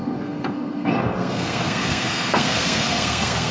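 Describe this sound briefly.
A few crackles from a coal forge fire over a steady hum.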